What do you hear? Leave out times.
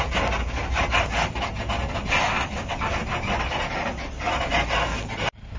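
Wind buffeting the microphone over the rumble of a jeep driving on a rough forest track, a dense rough rasping noise.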